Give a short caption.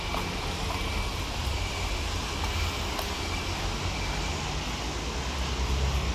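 Street traffic.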